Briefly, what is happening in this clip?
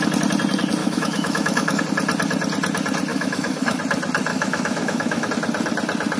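Two-wheel hand tractor's engine running steadily as it plows a flooded rice paddy, with a fast, even pulsing beat.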